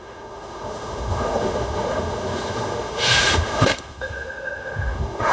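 A golf iron swung for a chip shot: a short whoosh of the club, then one sharp, crisp click as it strikes the ball off an artificial hitting mat, about three and a half seconds in. A faint steady tone follows for about a second.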